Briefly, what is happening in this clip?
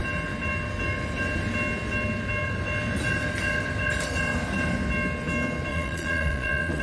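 Freight train of container wagons rolling past, a continuous rumble of wheels on rails, with a steady ringing of several high tones over it throughout.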